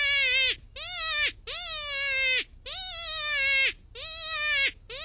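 Kenai Kryer predator distress call sounding a series of bleating cries to call in coyotes, about one a second, each rising briefly at the start and then falling in pitch.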